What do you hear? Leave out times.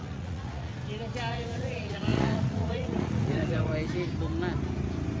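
Voices talking in the background over a steady low rumble of street traffic.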